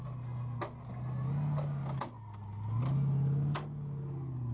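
Off-road 4x4, a classic Range Rover, working up a steep grassy bank, its engine revving in surges that rise and fall about three times. Three sharp knocks, each where the revs drop.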